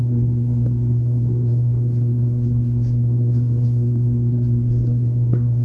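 A steady low hum, with a few faint soft taps from a makeup sponge being dabbed against the cheek.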